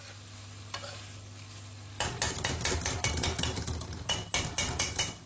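Metal spoon stirring a pan of vegetables in a steel kadai, clinking and scraping against the pan in quick strokes from about a third of the way in, over a gentle sizzle and a steady low hum. One sharp clack near the end is the loudest sound.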